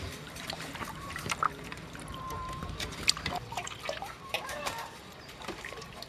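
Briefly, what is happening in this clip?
Water sloshing, splashing and dripping in a metal basin as guavas with their leafy stems are washed by hand and lifted out, in short, irregular splashes and drips.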